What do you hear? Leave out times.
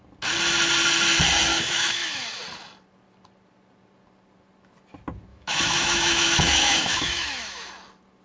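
Black+Decker power drill boring pilot holes through a plastic lawnmower wheel hub.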